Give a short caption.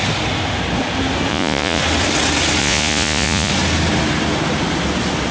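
Taiwan Railway R100-class diesel-electric locomotive R116 passing close by, its diesel engine a steady low drone under a broad rush of noise.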